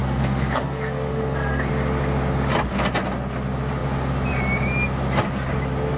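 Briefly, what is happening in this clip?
Case N Series backhoe loader's diesel engine running steadily under load while the backhoe digs.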